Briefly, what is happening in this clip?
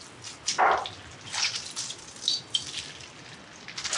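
Soaked gelatin sheets being lifted out of a glass of water and squeezed, with water dripping and splashing back into the glass in a series of short drips.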